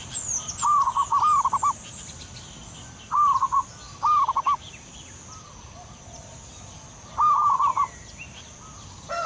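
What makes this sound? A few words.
zebra dove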